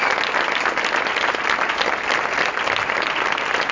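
Audience applauding: steady, dense clapping from a roomful of hands.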